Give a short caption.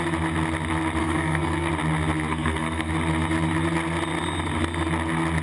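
DJI F550 hexacopter drone's six electric motors and propellers in flight, heard through the GoPro mounted on the drone. They make a loud, steady buzzing hum of several tones whose pitch wavers slightly as the motors adjust.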